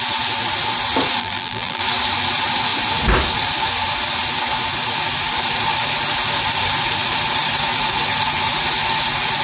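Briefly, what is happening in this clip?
Chopped onion and cumin seeds sizzling steadily in oil in a stainless steel saucepan on a gas hob.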